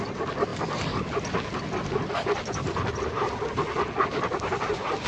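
Working sheepdog panting.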